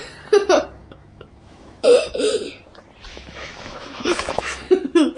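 A young child's voice in short separate bursts: brief vocal noises and a few mumbled syllables, with quiet pauses between them.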